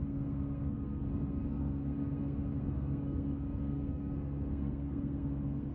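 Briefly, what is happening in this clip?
Airbus A320 cabin noise in flight: the jet engines and airflow make a steady drone with several held tones under a low rumble.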